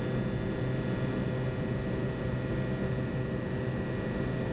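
Flight-deck noise of a Boeing 737-200 in the climb after takeoff with flaps up: a steady rush of airflow and engine hum from its Pratt & Whitney JT8D turbofans, with several steady tones underneath and no change in pitch or level.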